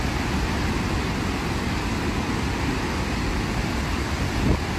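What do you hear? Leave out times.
Steady, deep rushing noise of Victoria Falls, the Zambezi's water pouring into the gorge.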